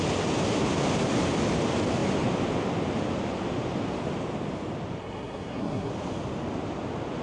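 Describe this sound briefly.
Ocean surf breaking and washing up a sandy beach, rising in two long surges.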